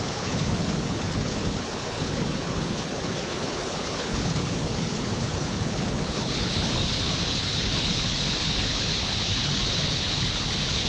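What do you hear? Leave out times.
River waterfall in high flow, brown whitewater pouring and churning over rock ledges.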